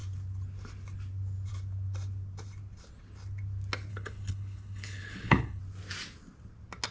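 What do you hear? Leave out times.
Hands fitting a metal rifle buttplate against a wooden gun stock and setting a screwdriver to its screw: scattered light clicks, taps and rubbing.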